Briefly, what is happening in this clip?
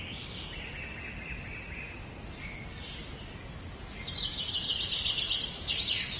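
Songbirds singing.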